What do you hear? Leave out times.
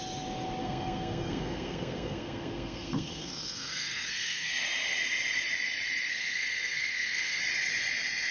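Automatic tool change on a CNC router's pneumatic ATC spindle.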